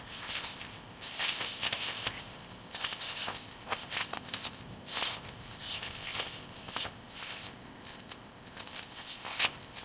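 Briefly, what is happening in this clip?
Pages of a handmade paper junk journal being turned and smoothed flat by hand: paper rustling and crinkling in irregular short bursts.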